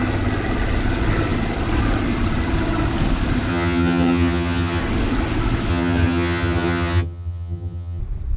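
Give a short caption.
Bass boat's outboard motor running under way, a steady drone with wind and water noise.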